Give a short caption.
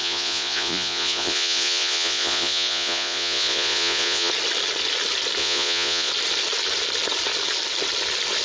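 Barracuda pieces deep-frying in hot oil in an aluminium pot.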